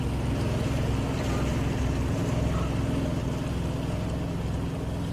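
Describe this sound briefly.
Motorboat engine running steadily under way.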